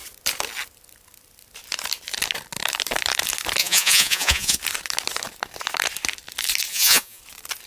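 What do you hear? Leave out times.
Small plastic wrapper packets being torn open and crinkled by hand, in irregular bursts of rustling with short pauses between them.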